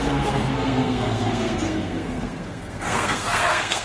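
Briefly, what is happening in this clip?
Gasoline GMC C7500 garbage truck with a Pak-Mor rear-loader body running its hydraulic packer cycle.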